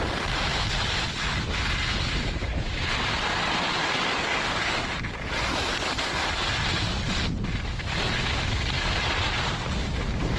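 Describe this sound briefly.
Wind buffeting the GoPro's microphone in a low, steady rumble, with skis scraping over groomed snow.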